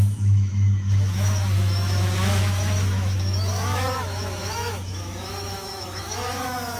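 DJI Phantom 4 Pro quadcopter drone in flight overhead, its propellers whining with pitch rising and falling as it manoeuvres. It grows fainter in the second half as it moves away.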